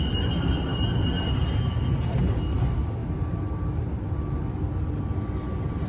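MRT train doors and platform screen doors sliding shut, with a high steady warning tone that stops as the doors close with a loud thud about two seconds in. The stationary train's steady low rumble continues after.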